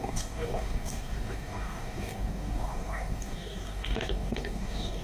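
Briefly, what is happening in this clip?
Eating by hand: fingers working fried rice on a plate.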